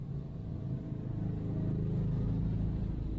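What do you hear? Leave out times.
Motorcycle engines passing close by, swelling and fading, heard from inside a car.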